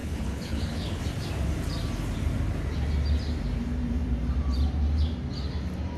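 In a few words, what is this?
bird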